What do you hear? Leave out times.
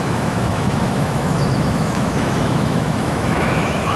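Outdoor park ambience.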